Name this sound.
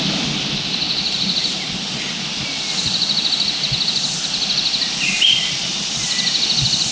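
animal call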